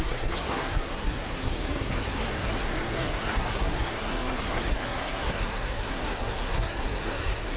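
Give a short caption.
Steady rush of surf and spraying water with gusty wind buffeting the microphone.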